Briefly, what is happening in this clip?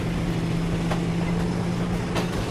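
HO-scale model railcar running along the track.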